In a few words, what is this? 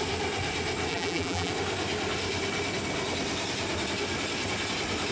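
steam engine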